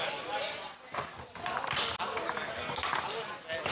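Foosball table in play: several sharp clacks of the hard ball being struck by the rod men and hitting the table, the loudest about three seconds in, over background chatter.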